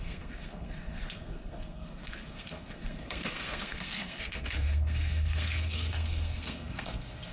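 Paper rustling and crinkling as a rolled slip of paper is pulled out and unrolled by hand, a string of short, irregular soft rustles that grows busier in the middle.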